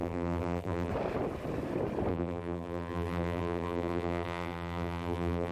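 Wind rushing over the microphone of a moving motorbike, with the bike's running and road noise underneath: a steady, loud rush.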